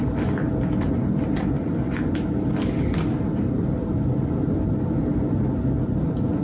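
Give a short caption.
Scattered light clicks and taps from small pieces of myrrh resin being picked up and handled, over a steady low room hum with a faint steady tone.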